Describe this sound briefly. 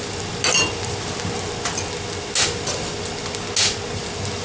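Metal fork clinking and scraping against a cast-iron stovetop as slices of bread are turned over to toast.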